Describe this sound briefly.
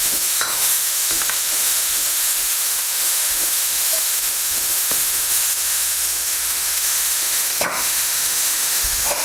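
Diced char siu pork and red bell pepper sizzling in a hot wok, stirred with a metal ladle that scrapes and clinks against the pan at irregular moments.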